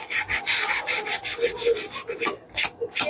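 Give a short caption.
Quick rubbing and dabbing strokes on paper in several runs with short pauses between, as ink is worked into the paper to distress and grunge it.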